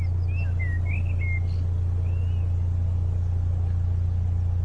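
A narrowboat's engine idling with a steady, even low hum. A bird chirps several times during the first couple of seconds.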